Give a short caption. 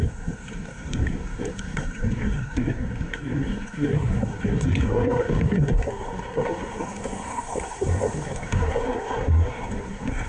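Muffled underwater water noise picked up by a snorkeller's submerged camera.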